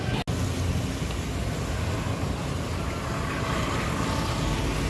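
City street traffic: cars and motorbikes running through an intersection, a steady low rumble. The sound cuts out for an instant about half a second in.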